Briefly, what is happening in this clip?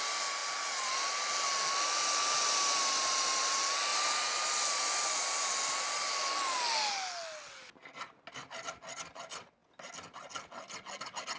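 A hand grinder grinds metal on a worn bushing housing clamped in a vise.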